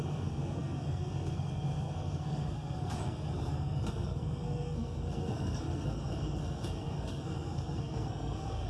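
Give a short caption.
Inside an ENC Axess city bus under way, its Cummins Westport L9N natural-gas engine and Voith automatic transmission running with a steady low drone. A faint whine rises and falls in pitch with road speed, with scattered light rattles.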